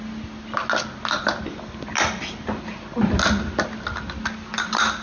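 Plastic ludo tokens clicking and tapping on the board as players pick them up and set them down: about a dozen sharp, irregular taps, the loudest about two seconds in, over a faint steady hum.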